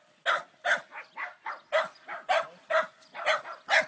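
A small dog barking over and over in quick succession, about three short barks a second.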